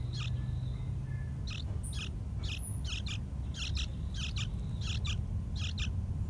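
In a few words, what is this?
bird chicks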